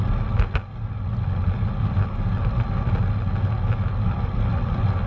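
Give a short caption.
Wind rushing over a GoPro Hero 4 Black's microphone while cycling, a steady low rumble, broken by about half a dozen sharp knocks.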